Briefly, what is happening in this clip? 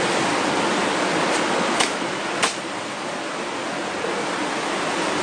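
Steady rush of a rocky jungle stream.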